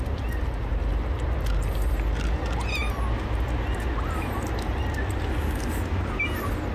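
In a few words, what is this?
cat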